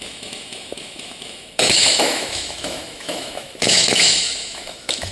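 Airsoft 1911 pistols firing about five sharp shots in three quick groups: two shots near two seconds in, two more about two seconds later and a last one near the end. Each shot rings on briefly in a large echoing hall.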